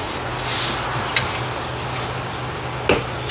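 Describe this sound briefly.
Seasoning shaken from a shaker onto raw beef.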